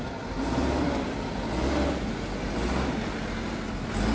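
Mitsubishi Colt Diesel dump truck's diesel engine running under load as the truck ploughs through deep mud. A steady low rumble swells and eases, with a brief higher swish about once a second.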